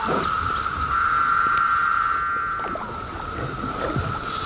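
Chorus of 17-year periodical cicadas: a dense, steady buzzing drone with a thinner, higher hiss above it, easing slightly about three seconds in.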